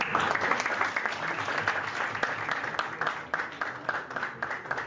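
Audience applauding, dense at first and thinning out to scattered claps over the last couple of seconds.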